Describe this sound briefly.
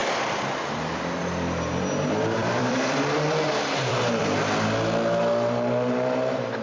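Supercar engines running and revving in slow street traffic, the pitch rising and falling with the throttle.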